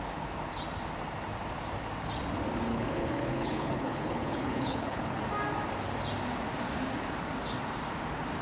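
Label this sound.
street traffic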